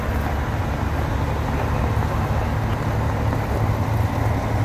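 Fire truck's engine idling steadily, a low hum with no change in speed.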